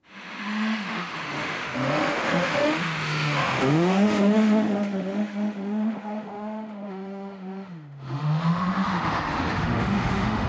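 Lada rally car engine revving hard on a loose dirt stage, its pitch climbing and dropping with throttle lifts and gear changes. After a sudden cut about three-quarters of the way in, a second Lada runs at high revs with rough tyre and gravel noise.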